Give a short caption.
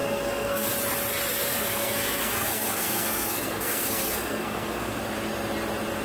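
Doosan DBC250II horizontal boring machine running with a steady mid-pitched hum. Bursts of hissing cut in over it.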